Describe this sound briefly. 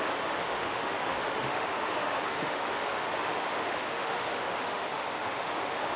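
River water rushing steadily, an even wash of flowing water.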